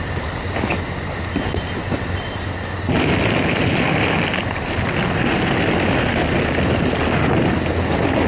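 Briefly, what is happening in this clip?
Woodland insects chirring steadily, with a few small clicks and snaps among the leaves.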